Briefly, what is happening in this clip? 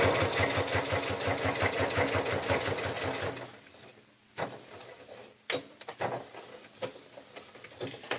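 Janome sewing machine running at a fast, steady stitch through thick layers of flannel and PUL.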